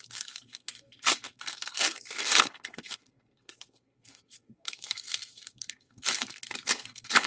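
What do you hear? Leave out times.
Classics football card packs being torn open one after another.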